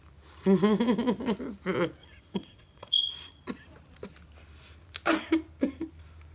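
A woman's wordless vocal sounds with her mouth full of food: a drawn-out, wavering sound about a second in, then a few short sharp bursts of breath about five seconds in as she covers her mouth.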